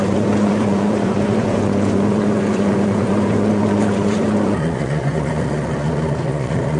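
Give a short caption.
Motorboat engine running steadily under wind and water noise.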